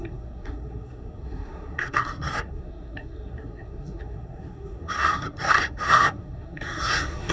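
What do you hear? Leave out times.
Round file rasping across the 5160 spring-steel knife blank clamped in a vise, cutting a notch at the base of the blade. After a single stroke early on.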